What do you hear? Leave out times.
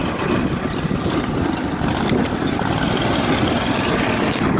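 Max Buffalo six-wheel amphibious ATV's engine running steadily as it drives over rough, rocky ground, with a few scattered knocks.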